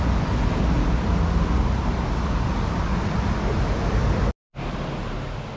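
Steady rumble of road traffic on the bridge overhead. It is broken by a brief dropout to silence about four and a half seconds in, and comes back a little quieter.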